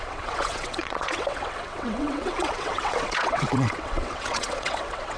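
Shallow river water trickling and sloshing around hands working in it, with a few sharp clacks of river stones knocked together as they are stacked into a trap wall, the loudest about three seconds in.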